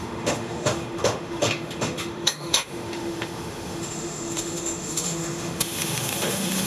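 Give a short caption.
Stick (shielded metal arc) welding: a short tack weld on a steel pipe bushing set on a steel plate.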